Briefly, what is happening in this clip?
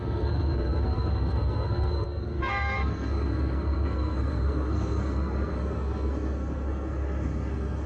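Sri Lanka Railways Class S14 diesel multiple unit climbing a steep grade, its diesel engine running with a steady low hum.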